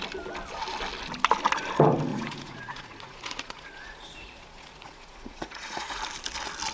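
Cooking oil poured in a thin stream from a metal tin into a wok of oil, a steady pouring hiss, with a sharp knock about one and a half seconds in and a few short bird chirps.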